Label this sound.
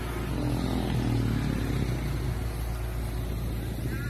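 car engine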